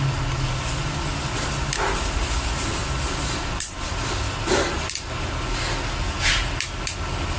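Plastic housing clips of a Cherry Mobile Flare Y3 snapping free as a pry tool is worked along the case seam: a handful of sharp clicks at irregular intervals, two close together near the end, over a steady low fan hum.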